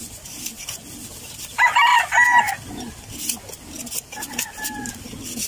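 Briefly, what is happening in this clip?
A rooster crowing.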